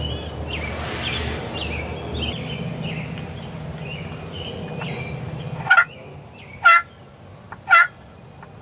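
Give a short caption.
Hand-held friction pot turkey call worked with a wooden striker.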